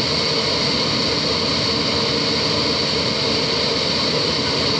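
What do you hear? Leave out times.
Yak-42's three D-36 turbofan engines at climb power just after takeoff, heard inside the passenger cabin: a steady loud rush of noise with a constant high turbine whistle.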